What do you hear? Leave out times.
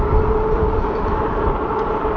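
Fat-tire e-bike under way.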